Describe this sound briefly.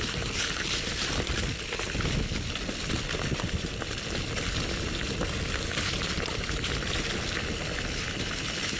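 Mountain bike descending rocky singletrack: a constant rumble of knobby tyres over stones and roots, with the frame, chain and suspension clattering at each rock hit.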